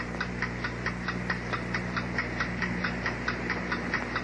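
Clock-like ticking, fast and even at about six ticks a second, over a low steady drone, counting down the final seconds.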